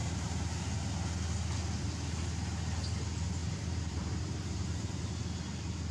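Steady low rumble under an even hiss of outdoor background noise.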